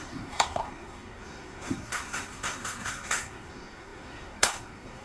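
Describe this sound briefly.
Steel spoon clicking and scraping as cooked rice is pressed into the cavity of a raw whole chicken.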